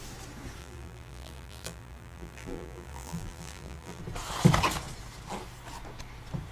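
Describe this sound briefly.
Paper and books being handled at a desk: a few faint clicks and soft rustles.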